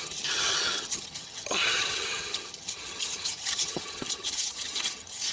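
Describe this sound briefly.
Hands rustling and scraping in loose substrate while artificial plants are pushed in, with a few brief swishes and scattered small clicks and knocks.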